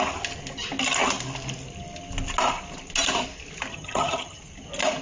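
A metal ladle stirring chunky chicken curry in a pressure cooker, knocking and scraping against the pot about once a second.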